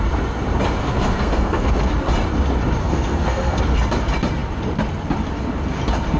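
Narrow-gauge steam train's coach rolling slowly along the track: a steady low rumble with irregular sharp clicks and knocks from the wheels running over rail joints.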